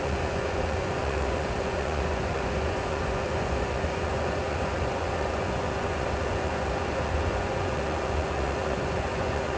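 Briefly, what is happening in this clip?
Steady cockpit noise of a Boeing 737 Classic full flight simulator during a taxi: a constant hum with a single steady tone over a low rumble, like jet engines at idle.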